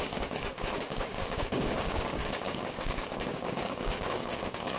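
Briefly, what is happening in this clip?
A long string of firecrackers laid along the ground bursting in a rapid, unbroken rattle of bangs.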